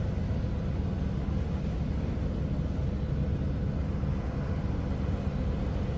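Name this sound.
fire engine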